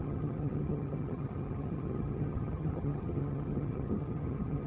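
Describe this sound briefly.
Steady hum of a car idling, heard from inside the cabin.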